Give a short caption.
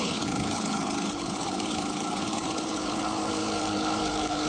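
Snowmobile engine running under way with a buzzing drone. Its pitch drops and climbs again a few times as the throttle is eased and opened.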